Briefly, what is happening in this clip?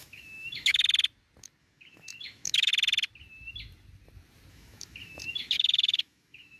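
Female prenjak singing over and over.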